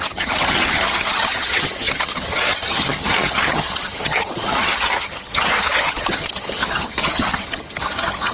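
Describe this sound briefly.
Dry bamboo leaf litter crunching and rustling under footsteps and hands, an uneven run of crackles throughout.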